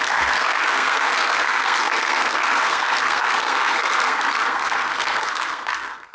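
Audience applauding, a steady clapping that lasts about seven seconds and then cuts off abruptly.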